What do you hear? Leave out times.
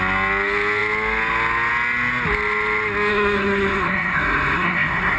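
Race sport bike's inline-four engine at high revs over wind noise, its pitch sinking and climbing with speed through corners.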